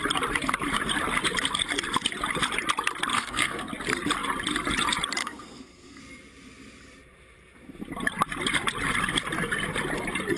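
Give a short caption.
A scuba diver's exhaled breath bubbling out of the regulator, heard underwater.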